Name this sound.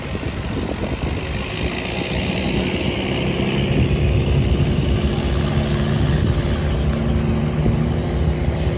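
speedboat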